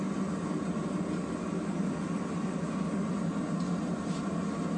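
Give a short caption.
A hand hammer striking a hot rivet on a steel anvil in a continuous run of blows, peening it over to join the door knocker.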